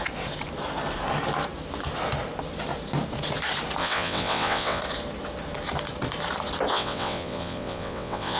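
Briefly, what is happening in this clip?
A sheet of paper being folded and creased by hand on a wooden tabletop. Faint rustling and sliding, with scattered soft taps and scrapes as the folds are pressed down.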